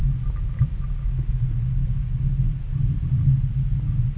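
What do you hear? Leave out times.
Muffled low rumble and throbbing of lake water moving around a submerged underwater camera.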